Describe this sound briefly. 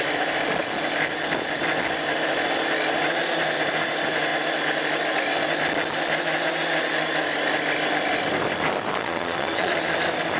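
A drone's electric motors and propellers buzzing steadily in flight, close up from the drone's own camera, the pitch wavering up and down several times.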